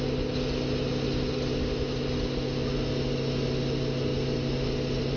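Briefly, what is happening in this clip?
A 1971 American LaFrance Aero Chief fire truck's engine running steadily at road speed, heard from inside the cab as an even drone with road and wind noise.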